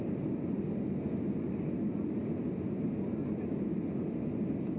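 Steady noise of a jet airliner's engines and airflow heard inside the cabin from a seat over the wing, as the plane climbs out after takeoff. A deep, even rumble with no changes.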